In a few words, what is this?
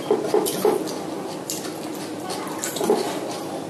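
hand mixing rice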